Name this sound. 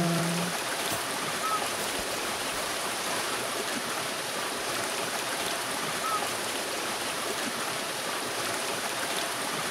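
outdoor ambience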